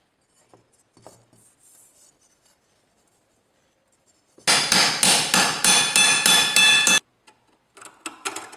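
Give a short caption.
Hand hammer striking a black-iron shoulder-armour plate, shaping it over a metal stake and on an anvil, each blow ringing metallically. It opens with single, spaced blows.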